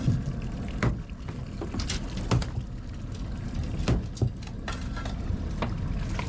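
Steady low rumble of wind and water around a small fishing boat, broken by about half a dozen sharp knocks and clicks.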